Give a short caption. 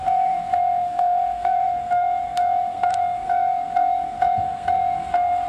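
Japanese level-crossing warning bell ringing in a steady, even rhythm of repeated single-pitched dings, sounding while the barriers are down for an approaching train.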